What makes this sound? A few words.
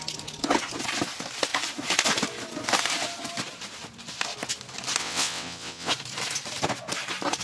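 packaging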